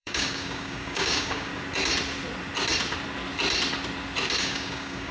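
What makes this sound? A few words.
scooter kick-starter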